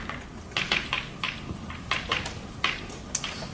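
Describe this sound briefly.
Chalk writing on a blackboard: irregular sharp taps and short scratchy strokes as words are written.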